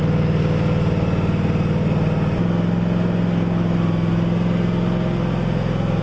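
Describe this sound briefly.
Cub Cadet Ultima ZT2 zero-turn mower engine starting and running steadily, test-run after a spindle replacement to check for vibration.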